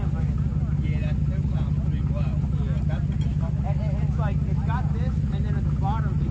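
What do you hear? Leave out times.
Dodge Ram 1500 pickup's V8 engine running at steady revs with the truck stuck in a mud hole. Faint voices in the background.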